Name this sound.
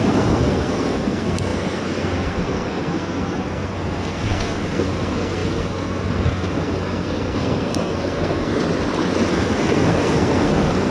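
ocean surf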